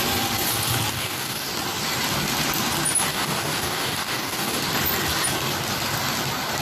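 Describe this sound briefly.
Model freight train rolling along the layout's track: a steady rolling rattle of small wheels on rail, with light rapid clicking over the rail joints.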